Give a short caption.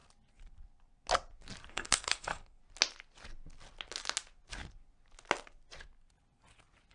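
Thick slime squeezed, folded and poked by hand, giving sharp, irregular pops and clicks.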